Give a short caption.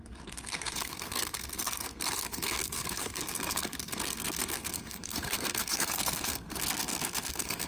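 Thin clear plastic bag crinkling and tearing as a small toy figure is unwrapped by hand, in a long dense stretch of crackling.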